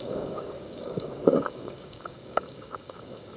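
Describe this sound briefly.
Underwater sound heard through a camera housing on a breath-hold spearfishing dive: a muffled low rumble with scattered sharp clicks and knocks.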